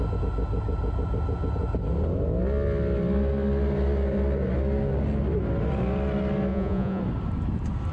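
Polaris RZR side-by-side's engine idling with a lumpy pulse, then revving up about two and a half seconds in and held at high revs, dipping and climbing a few times as the UTV accelerates away from the start.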